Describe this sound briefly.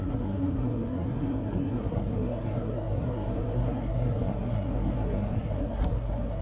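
Volvo B9TL double-decker bus heard from a passenger seat on board while driving: a steady engine drone with road noise and a faint high whine.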